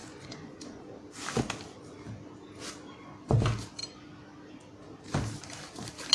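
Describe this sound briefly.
Scattered light clinks and knocks of painting things being handled around a glass water jar and a china plate palette.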